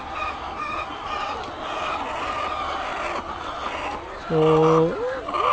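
A flock of caged white laying hens clucking and calling in a steady chorus, many short calls overlapping; a man's voice comes in near the end.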